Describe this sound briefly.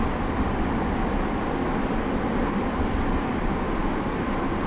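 Saitama Railway 2000-series electric train running at steady speed, heard inside the passenger car: a constant rumble of wheels on rail with a faint steady whine from the running gear, in a tunnel.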